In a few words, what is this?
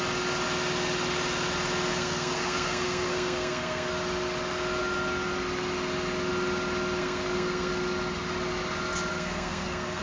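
deicer truck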